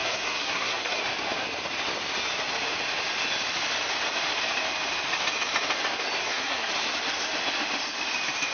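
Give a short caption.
Freight train of multilevel autorack cars rolling past at a steady speed: steel wheels clattering on the rails, with a faint high wheel squeal at times.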